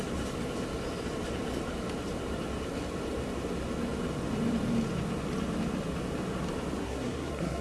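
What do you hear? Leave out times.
Steady car engine and road noise heard from inside the cabin while driving slowly in a line of traffic.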